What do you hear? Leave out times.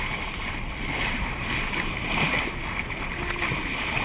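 Bow wave of a sailboat under way, water rushing and splashing steadily along the hull and around bare feet dragged through it.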